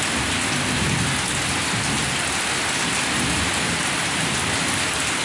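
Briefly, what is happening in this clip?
Steady rain hiss.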